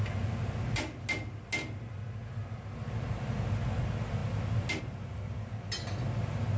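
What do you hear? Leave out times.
A long metal spatula knocking against a large aluminium cooking pot as cooked biryani rice is mixed: several short metallic clinks that ring briefly, some in quick pairs, over a steady low hum.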